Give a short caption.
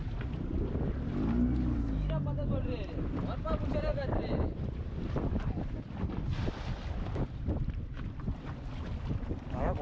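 Steady wind buffeting the microphone over open sea, with waves washing against a small fishing boat's hull; brief voices of the crew come through now and then.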